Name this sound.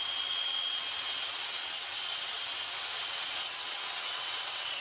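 electric drill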